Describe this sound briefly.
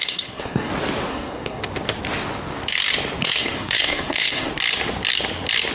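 Clutch release fork and release bearing of a Chevrolet Lanos five-speed manual gearbox worked back and forth by hand in the bellhousing, the bearing sliding on its greased guide sleeve. A few metallic clicks come first.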